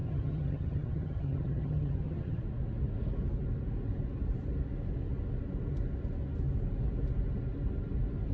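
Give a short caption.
Steady low rumble of road and engine noise heard inside a moving car's cabin, with a few faint clicks.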